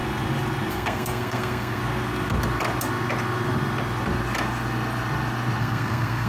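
HP Color LaserJet printer running its calibration cycle after new toner cartridges have gone in. A steady motor hum runs throughout, and about a dozen sharp clicks and clacks come from its mechanism between about one and four and a half seconds in.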